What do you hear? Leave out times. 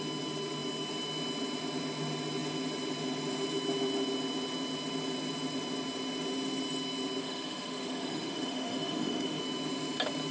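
A 7x12 mini lathe running steadily, its motor and gear train whining at a constant pitch while the parting tool cuts stainless steel bar.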